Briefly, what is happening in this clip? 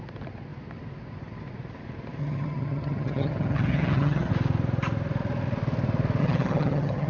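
A motor vehicle passing.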